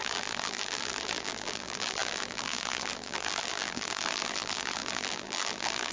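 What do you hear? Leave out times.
Paper crinkling and rustling as a translucent paper sheet is rolled and pressed by hand around a cotton candy burrito.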